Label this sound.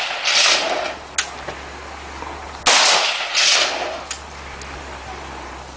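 rifle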